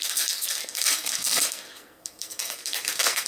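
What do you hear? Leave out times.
Trading cards and their pack being handled.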